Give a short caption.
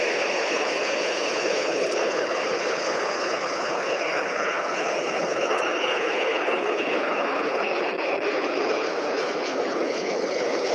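Boeing 767-300ER's twin GE CF6-80C2 turbofans at take-off thrust through the take-off roll, lift-off and climb-out: a loud, steady jet rumble and roar.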